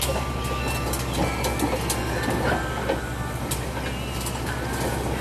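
Komatsu D65P-12 bulldozer's diesel engine running with a steady low drone while its steel crawler tracks clank and click irregularly as the machine travels over gravel.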